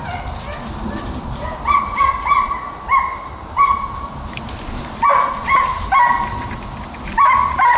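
Hunting hound baying: about ten short bawling calls in three loose bunches, quickest near the end, as a deer-drive hound gives tongue.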